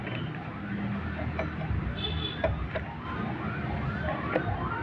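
A few sharp clicks of a metal screwdriver working at the cast end cover of the water pump's motor. Behind them, a short rising-and-falling chirp repeats two to three times a second over a low steady rumble.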